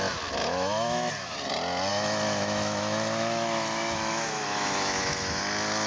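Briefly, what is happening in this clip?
Husqvarna 128R strimmer's small two-stroke engine running as its nylon-line trimmer head cuts grass.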